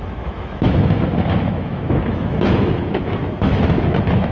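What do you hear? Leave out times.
Fireworks going off: a quieter opening.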